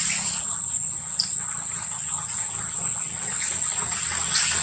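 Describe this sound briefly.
Insects droning in the forest: one steady high-pitched tone held throughout, with soft bursts of rustling around it.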